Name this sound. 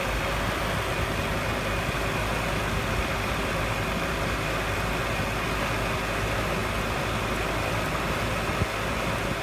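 golf cart engine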